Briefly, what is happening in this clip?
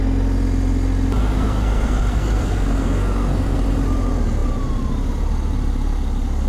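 BMW GS boxer-twin motorcycle engine running while riding, its pitch rising and falling several times as the throttle and speed change, over a heavy low rumble.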